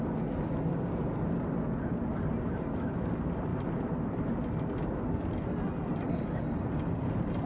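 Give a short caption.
Steady engine and road noise of a moving vehicle, heard from inside the cabin.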